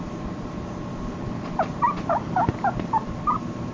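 Italian Greyhound puppy, about two and a half weeks old, squeaking: a quick run of about eight short, high squeaks, starting a little before halfway through and lasting about two seconds.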